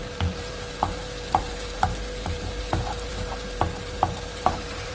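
A spatula stirring tomato sauce and soft cheese in a non-stick frying pan, knocking and scraping against the pan about twice a second over a low, steady sizzle.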